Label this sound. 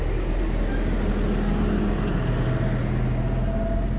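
tractor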